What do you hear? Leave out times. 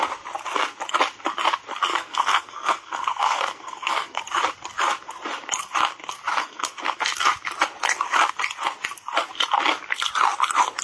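Close-miked crunching and chewing of reshaped ice coated in matcha tea powder: a steady run of sharp cracks as the ice is bitten and broken between the teeth.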